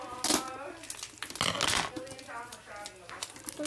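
Crinkling of a foil Pokémon card booster pack being handled and pulled at, with sharp crackles about half a second in and again near two seconds in. Faint voices are heard between them.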